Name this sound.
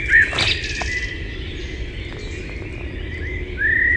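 bird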